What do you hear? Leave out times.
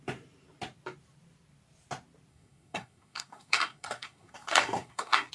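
Handling of small metal reel parts and tools on a paper-towel-covered tray.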